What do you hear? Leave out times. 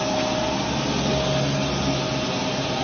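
Kenmore Progressive direct-drive upright vacuum cleaner running on carpet: a steady motor noise with a constant whine, its low rumble shifting slightly as it is pushed back and forth.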